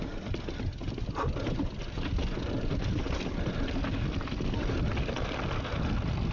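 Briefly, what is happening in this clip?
Specialized Stumpjumper mountain bike rolling over a rocky gravel trail: knobby tyres crunching on stones and the bike rattling in frequent small clicks and knocks, under a steady rumble of wind noise on the microphone.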